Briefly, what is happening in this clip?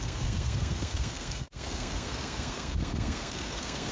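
Wind buffeting an outdoor microphone: a low, uneven rumble over a faint hiss.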